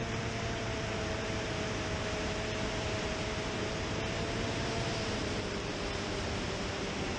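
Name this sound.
model aircraft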